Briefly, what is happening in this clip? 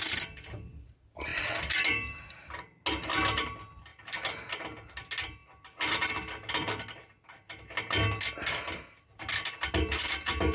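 Hand socket ratchet clicking in repeated quick strokes as it tightens the nuts of an exhaust band clamp.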